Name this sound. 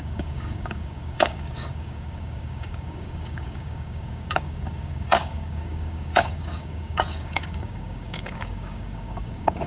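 snail shells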